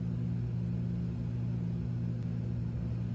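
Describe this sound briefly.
Cabin drone of an ATR42-600's twin Pratt & Whitney PW127 turboprops and propellers, heard from inside the cabin during descent: a loud, steady, even hum with a strong low propeller tone and no change in pitch.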